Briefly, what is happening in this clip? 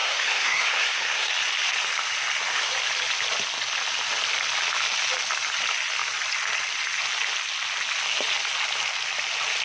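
Whole tilapia frying in hot oil in a wok: a dense sizzle full of small crackles and pops.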